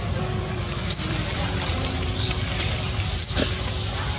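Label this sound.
bird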